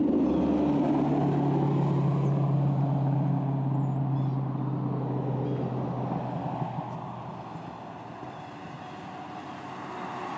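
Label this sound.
road traffic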